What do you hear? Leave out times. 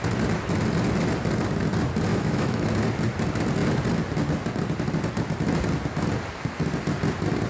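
Kerala temple-festival fireworks (vedikettu): a dense, unbroken barrage of exploding firecrackers and aerial shells. The bangs follow so closely that they run together into one continuous, heavy din.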